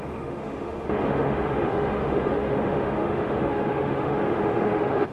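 Rhaetian Railway passenger train running past: a steady rumble with a low hum. It comes in suddenly about a second in, over a quieter steady rumble, and cuts off sharply just before the end.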